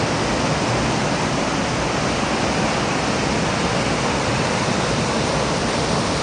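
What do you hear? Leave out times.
River rushing over rocks in white-water rapids: a steady, unbroken roar of water.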